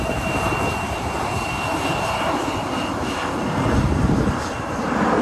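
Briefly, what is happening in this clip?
Bombardier CRJ700 regional jet's two rear-mounted GE CF34-8C turbofans at taxi power.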